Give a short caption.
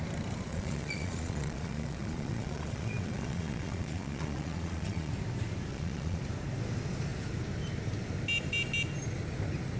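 River car ferry's engine running with a steady low rumble.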